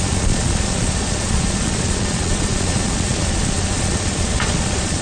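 Steady hiss of an old recording with a faint low hum while the hall is quiet, and one short faint click a little under four and a half seconds in.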